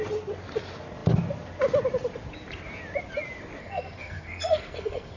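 A football kicked once, a single sharp thud about a second in, with garden birds chirping and calling in short phrases throughout.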